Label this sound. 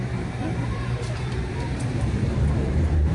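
vehicle engine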